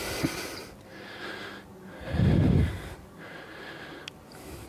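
A man breathing close to a podium microphone: several soft breaths, with one louder puff of breath hitting the microphone about two and a half seconds in.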